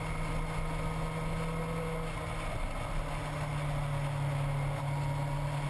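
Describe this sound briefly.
Motorcycle engine running at road speed, its pitch rising and falling gently as the rider eases on and off the throttle, over a steady rush of wind and tyre noise.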